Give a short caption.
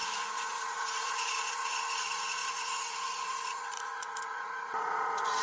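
Vertical band saw running with its blade cutting into a brass bushing: a steady whine over a hissing cutting noise.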